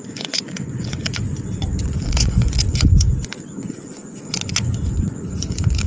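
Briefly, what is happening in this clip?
Sharp clicks and crackles of a rhinoceros beetle's hard shell, wing cases and legs being pried apart and snapped off by fingers.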